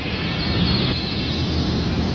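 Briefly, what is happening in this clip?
Outdoor nature ambience fading in: a steady rushing background, like wind.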